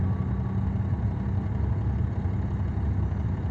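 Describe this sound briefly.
A NABI 40-SFW transit bus's Caterpillar C13 ACERT diesel engine running, heard from the rear of the bus where the engine sits. It is loud and steady.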